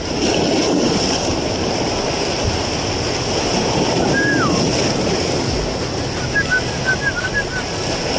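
Sea water washing against the rocks in three slow swells, with light wind on the microphone. A few faint short high chirps come through in the middle.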